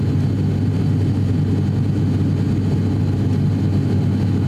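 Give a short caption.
Cabin drone of an ATR 42-600 turboprop in flight: a steady, loud low hum of the propellers and turboprop engine.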